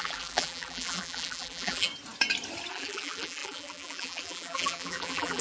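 Water running from a garden hose into a steel bowl and splashing over the hands washing it, with a few light clinks of the metal bowl. The splashing grows a little louder near the end.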